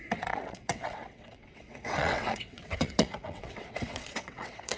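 Hands handling and opening a cardboard trading-card box: scattered clicks and taps of the cardboard, with a short burst of rustling about two seconds in and quicker small ticks after that.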